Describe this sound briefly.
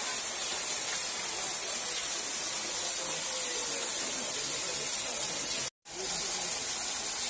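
Small artificial waterfall splashing down a rock face.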